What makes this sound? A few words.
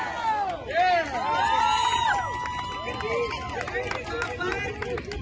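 baseball bat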